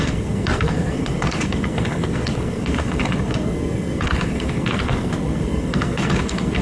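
Typing on a computer keyboard: short, irregular runs of keystrokes with brief pauses between them.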